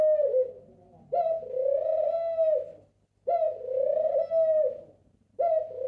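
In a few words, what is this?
ringneck dove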